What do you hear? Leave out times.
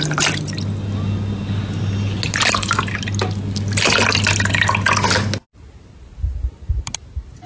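Hands squeezing and pressing slime: wet squelches and drips as clear gel slime is worked in water.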